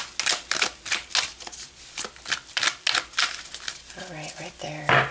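A tarot deck being shuffled by hand: a quick run of sharp card slaps, about three a second, then two louder knocks near the end.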